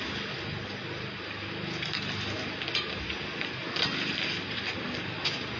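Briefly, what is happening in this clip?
Badminton rally.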